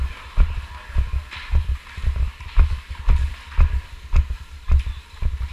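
Footsteps of hockey players walking in skates along a tunnel floor, a regular clomping about two steps a second, with heavy low thumps from the camera wearer's own steps.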